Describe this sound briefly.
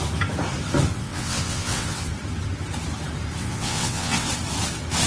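Sauce bubbling in a wok: a steady hiss of small bubbles with a few faint pops.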